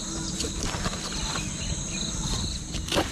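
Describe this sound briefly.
Field insects chirring steadily at a high pitch. A few faint clicks come through.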